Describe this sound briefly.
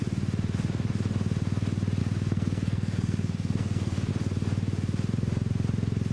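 A small motorbike with a sidecar riding through shallow floodwater: its engine runs steadily under the hiss and splash of water thrown up by the wheels.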